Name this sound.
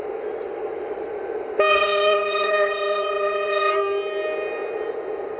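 train horn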